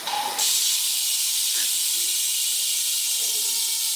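Rear hub of a carbon road bike freewheeling as the lifted rear wheel spins: a steady high-pitched buzzing hiss that starts suddenly about half a second in.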